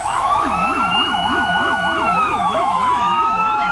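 Several police car sirens sounding at once. A fast yelp warbles up and down about three times a second, over a slower wail that rises, holds, falls about two seconds in, and starts rising again near the end.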